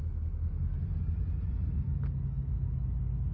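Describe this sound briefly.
Diesel switcher locomotive running, a steady low rumble as it begins to back up.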